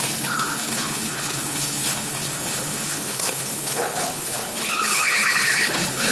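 A horse whinnying once, about four and a half seconds in: a wavering call lasting about a second, over a faint steady low hum.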